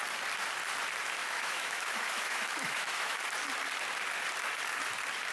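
Audience applauding steadily, with a few faint voices in it.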